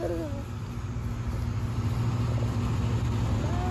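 A toddler's short vocal sounds, a brief falling 'ooh' just after the start and another near the end, over a steady low outdoor rumble.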